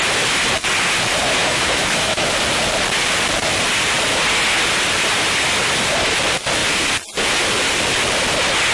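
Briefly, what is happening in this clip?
Wind rushing over a Drift Ghost HD action camera's microphone on a moving motorcycle: a loud, steady hiss that drowns out everything else.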